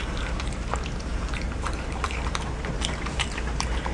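Capuchin monkey chewing gummy bears: faint, irregular soft clicks of the mouth working on the chewy sweets.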